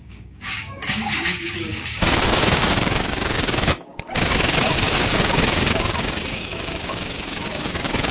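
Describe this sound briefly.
A handheld sharpener scraping along a steel bolo machete blade, sharpening it. The scraping rasps on steadily.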